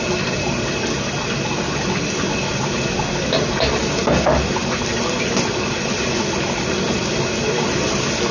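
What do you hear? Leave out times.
Water hissing in a hot wok over a gas burner.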